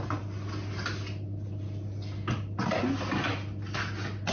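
Kitchenware being handled: a few light clatters and knocks in short clusters, over a steady low hum.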